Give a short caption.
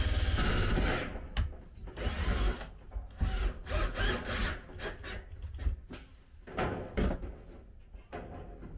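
Cordless drill driving a screw into a corrugated sheet-metal shower wall panel.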